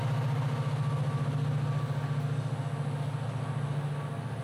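Diesel locomotive of a commuter train running, a loud, steady low hum.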